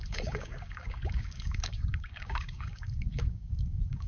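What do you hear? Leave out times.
Kayak paddles dipping and pulling through calm water, with water trickling and dripping off the blades. Wind rumbles on the microphone underneath.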